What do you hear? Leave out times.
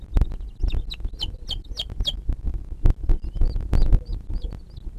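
Booted eagle calling at the nest.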